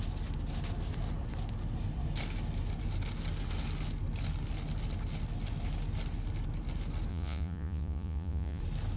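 A vehicle engine idling, heard from inside the cab as a steady low rumble. From about two seconds in, an uneven crackling hiss runs over it.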